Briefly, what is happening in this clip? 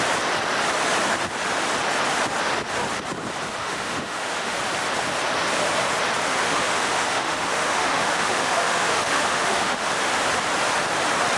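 Fast whitewater rushing over rocks below a waterfall: a loud, steady rushing noise with no break.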